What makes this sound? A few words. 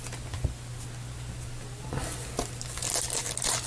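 card pack wrapper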